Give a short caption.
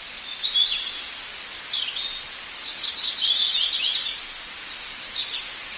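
Small birds chirping and twittering, many short high calls and quick trills overlapping, over a faint steady outdoor hiss.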